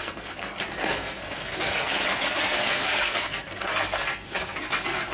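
Paper shopping bag and wrapping rustling and crinkling as a heavy gift is pulled out of the bag, loudest about two to three seconds in.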